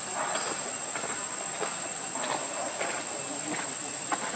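Outdoor ambience: a steady high-pitched insect drone runs over scattered faint rustles and soft distant voices.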